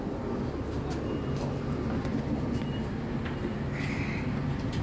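Cabin noise inside a New Flyer DE40LF transit bus: a steady low rumble from the bus's drivetrain, with small rattles and clicks and a brief hiss about four seconds in.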